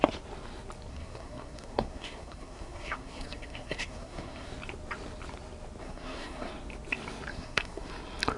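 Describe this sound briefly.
Close-miked chewing and mouth sounds of a man eating soft mac and cheese with a fork, with scattered sharp clicks throughout.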